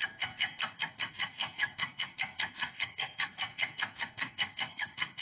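Pocket watch ticking steadily at about five ticks a second, then cutting off suddenly at the end.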